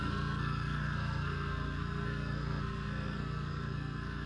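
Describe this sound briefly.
Bob-Cat XRZ 52-inch zero-turn mower's Kawasaki FX691V V-twin engine running steadily as the mower is driven about, swelling and fading a little in loudness.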